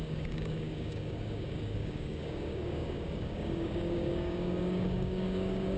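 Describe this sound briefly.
Renaultsport Mégane Cup's turbocharged four-cylinder engine heard from inside the cabin, running under load at a steady note.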